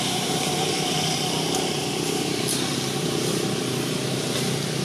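A vehicle engine running steadily, a low even hum, with a few faint clicks over it.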